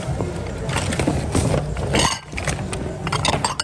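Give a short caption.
Hard objects clinking and knocking together as items in a thrift-store bin are rummaged through.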